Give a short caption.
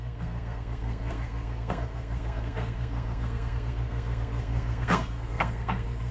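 Case 580C backhoe's engine running steadily as the hoe works, with scattered knocks and clatter of rocks and dirt as the bucket digs and dumps.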